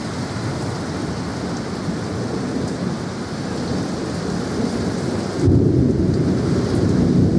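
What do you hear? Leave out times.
Heavy rain falling steadily in a thunderstorm.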